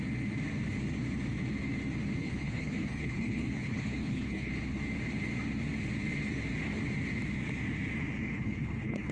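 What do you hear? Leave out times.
Cabin noise of a Shinkansen bullet train running at speed.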